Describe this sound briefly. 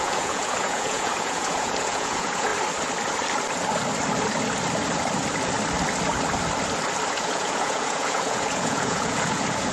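Small shallow creek trickling steadily over its bed.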